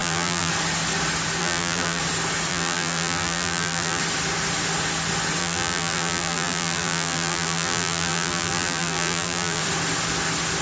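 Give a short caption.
Large sawmill band saw running steadily.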